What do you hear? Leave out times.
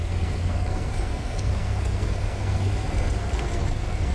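Articulated rock truck's diesel engine running steadily while driving, a constant low drone heard from inside the cab. One sharp click sounds late on.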